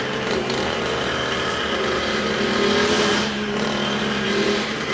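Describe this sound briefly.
Petrol brush cutter (string trimmer) engine running continuously, its pitch rising and falling as it revs up and eases off while cutting.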